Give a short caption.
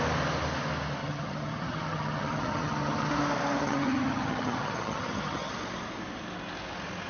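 Military vehicles driving past one after another on a paved road, engines and tyres swelling and fading with each pass: Wolf (Mercedes G-Class) jeeps first.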